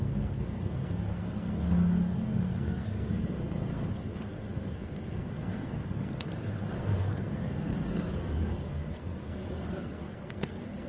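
Scissors snipping and black plastic packaging rustling as a parcel is cut open, with a few sharp clicks, one about halfway and two close together near the end. A steady low rumble runs underneath.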